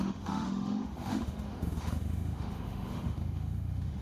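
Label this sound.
motorcycle engine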